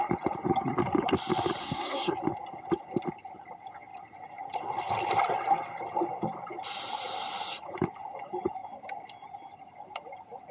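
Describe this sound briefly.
Underwater scuba breathing through a regulator.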